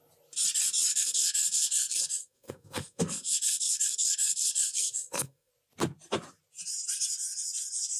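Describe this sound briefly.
Kitchen knife blade being stroked back and forth on a whetstone in quick, continuous sharpening passes, a dry rasping hiss.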